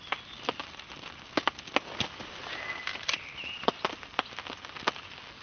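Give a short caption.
Crackling and snapping of a small hazel-wood fire being lit.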